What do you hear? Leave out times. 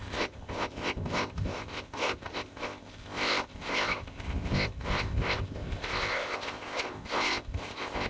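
Makita HP1630 drill running in short, repeated bursts as its bit cuts into a snapped cylinder head bolt in a Renault F4R head, the bit lubricated with chain oil, drilling the bolt out.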